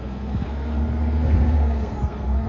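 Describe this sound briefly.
Side-loader garbage truck's diesel engine running while its hydraulic lift arm tips a wheelie bin, with a few sharp knocks from the bin and arm.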